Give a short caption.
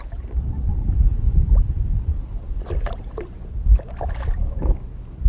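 Water splashing and knocking at the side of an inflatable rubber boat as a small zander is dropped back into the lake, in a few short separate splashes over a steady low rumble.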